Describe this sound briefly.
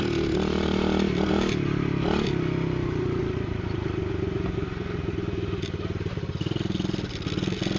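Gas dirt bike's engine running loud while the bike is ridden.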